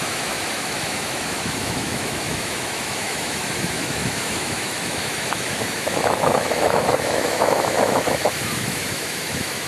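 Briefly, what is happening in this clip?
Bare feet splashing through the shallow wash of surf.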